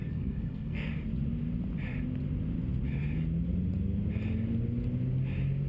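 Busy city road traffic rumbling, with a vehicle's engine rising steadily in pitch as it accelerates through the middle. Soft swishes come about once a second over it.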